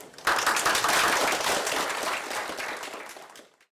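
Audience applauding: many hands clapping at once, starting about half a second in and fading out near the end.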